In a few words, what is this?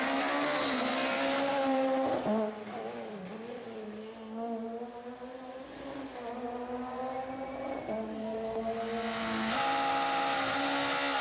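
rally car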